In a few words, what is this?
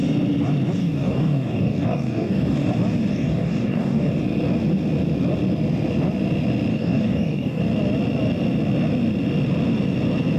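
motorcycle engine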